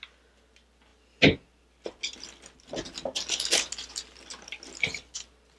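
Faux ruscus leaves and dry grapevine rustling and crackling as stems are pressed and tucked into a grapevine wreath, with one sharp click about a second in.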